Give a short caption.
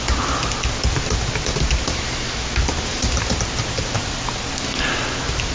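Typing on a computer keyboard.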